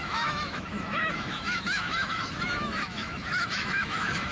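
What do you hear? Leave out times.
A flock of snow geese calling.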